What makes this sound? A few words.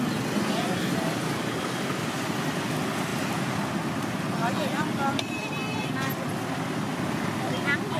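traffic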